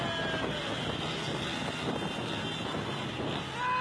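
Several motorbike and rickshaw engines run at speed, with wind rushing over the microphone. The result is a dense, steady road noise.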